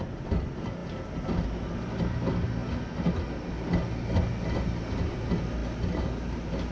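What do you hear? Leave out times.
Front-loading washing machine in its wash phase: the drum turns, sloshing soapy water and tumbling the wet laundry with irregular splashes and knocks.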